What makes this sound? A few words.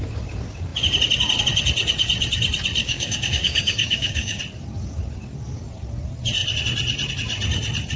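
animal call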